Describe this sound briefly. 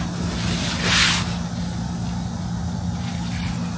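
A steady low machine hum.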